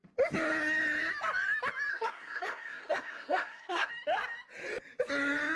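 A person laughing loudly: a drawn-out sound, then a quick run of short 'ha' bursts, each rising in pitch, about three a second, then another drawn-out sound near the end.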